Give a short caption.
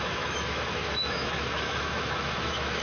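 Shantui DH17 crawler bulldozer working soil: diesel engine running steadily while the steel tracks travel, the whole sound slowly growing quieter as the machine moves off.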